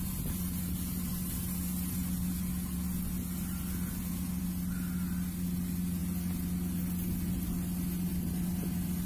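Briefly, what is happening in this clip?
Kubota KAR97 combine harvester running steadily while harvesting rice, its engine and threshing machinery giving an even, unchanging drone.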